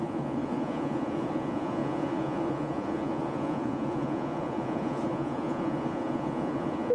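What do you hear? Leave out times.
Steady cabin drone of a Boeing 737-800 in flight, its CFM56 jet engines and the airflow running evenly.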